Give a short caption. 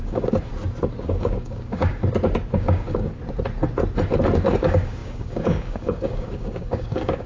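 Ratchet with a 14 mm socket on a long extension, clicking in quick, irregular runs while backing out loosened seat-mounting bolts.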